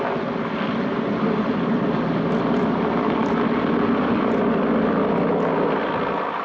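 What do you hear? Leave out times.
Firefighting helicopter.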